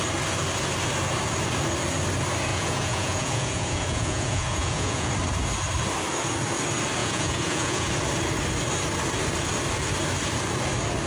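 Engine of an ATR 72 turboprop airliner running steadily on the ground: a loud, even rush with a constant high whine over a low hum.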